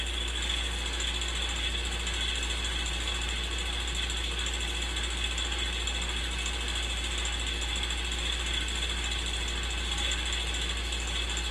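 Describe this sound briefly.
Film projector running: a steady mechanical whir with a low hum, kept up without change.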